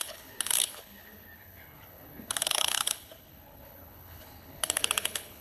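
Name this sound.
ratchet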